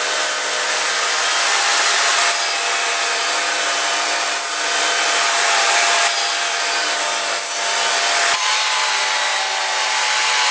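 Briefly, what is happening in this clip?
Jobsite table saw with a dado stack cutting rebates in plywood.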